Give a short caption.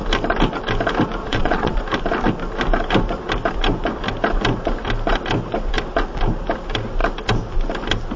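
1910 Davey Paxman agricultural steam traction engine running, its exhaust beats coming fast and even with mechanical clatter from the motion.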